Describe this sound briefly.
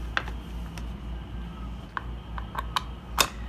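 Irregular light clicks and taps of a hex key and screw against a chair's plastic side cover and metal recline bracket as the screw is fitted, over a low steady hum.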